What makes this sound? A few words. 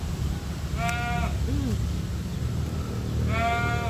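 farm animal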